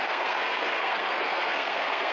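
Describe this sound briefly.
A brook babbling steadily: an even rush of running water with small splashes, without pauses.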